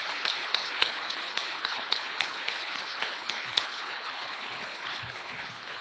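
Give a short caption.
Audience applauding, with sharp single claps standing out over the patter; the applause gradually fades away over the span.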